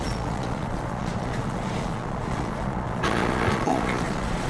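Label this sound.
electrical hum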